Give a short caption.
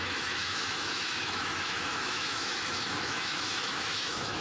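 Boeing C-17A Globemaster III's Pratt & Whitney F117 turbofan engines running on the ground after start: a loud, steady jet noise with a high whine.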